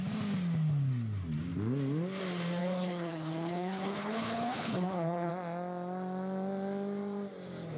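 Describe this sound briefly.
Rally car engines driven hard on a tarmac stage, among them a Renault Clio and a Ford Fiesta. The engine note climbs with the revs and drops abruptly at each of several gear changes.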